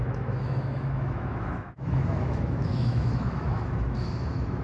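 City street traffic noise with a steady low engine hum. The sound drops out briefly about one and a half seconds in.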